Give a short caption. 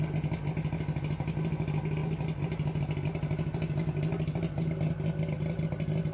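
Mercury 90 outboard motor running steadily with its cowling off, holding an even speed with no revving.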